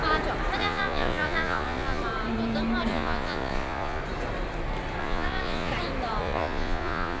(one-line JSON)
{"title": "B&Q, Taipei City - Checkout counters", "date": "2014-05-03 17:58:00", "description": "in the B&Q plc, in the Checkout counters", "latitude": "25.09", "longitude": "121.52", "altitude": "7", "timezone": "Asia/Taipei"}